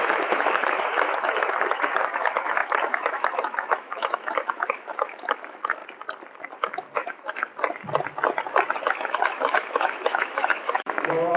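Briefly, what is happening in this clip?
Audience applauding.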